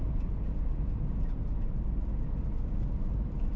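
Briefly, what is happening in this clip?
Car on the move: steady low rumble of engine and tyres on the road.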